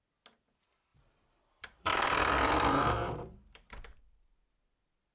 Sound effects > Objects / House appliances
Subject : An old barn door with big metal hinges and old wood. Closing. Date YMD : 2025 04 Location : Gergueil France Hardware : Tascam FR-AV2 and a Rode NT5 microphone in a XY setup. Weather : Processing : Trimmed and Normalized in Audacity. Maybe with a fade in and out? Should be in the metadata if there is.